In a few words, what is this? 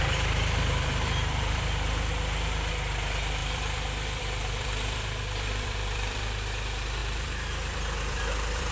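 tractor engine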